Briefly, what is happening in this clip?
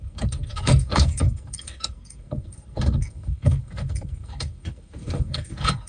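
Irregular small metal clicks and clinks of bolts, spring washers and the steering lock housing being handled and fitted by hand on a VW Transporter T5 steering column, with low handling bumps.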